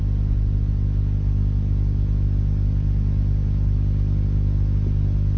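A steady low humming drone that holds one pitch and level, with a faint hiss above it.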